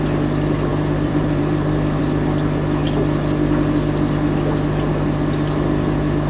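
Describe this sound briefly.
Aquarium filter running: a steady trickle of water over a constant low hum from its pump motor, with faint scattered ticks.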